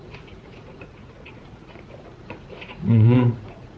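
Close-miked chewing of a street taco: faint, scattered wet mouth clicks, then a loud hummed "mm-hmm" of approval about three seconds in, and one sharp click near the end.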